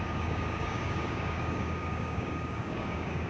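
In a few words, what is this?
bus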